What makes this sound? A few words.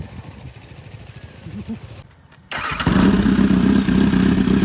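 motorcycle engine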